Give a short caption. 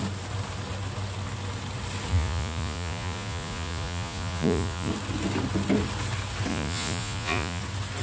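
Vegetable stir-fry simmering with a soft sizzle in a stainless steel wok, over a steady low hum.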